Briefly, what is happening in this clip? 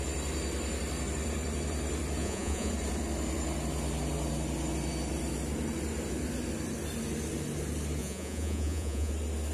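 Heavy railway diesel engine running steadily close by.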